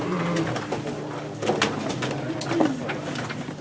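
Room noise of people getting up and handling things at a table: scattered short knocks and clicks, with a few brief low, coo-like tones.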